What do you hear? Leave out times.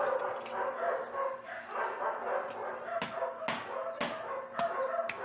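A dog barking.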